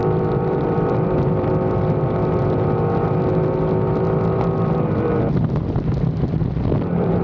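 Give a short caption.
Motorcycle riding at speed: a steady engine note under loud wind rush, the engine note dropping out briefly several times.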